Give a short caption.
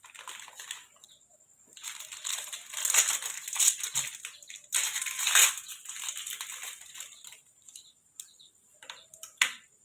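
Cardboard milk-powder carton and the foil sachet inside being handled and opened: irregular crinkling and rustling.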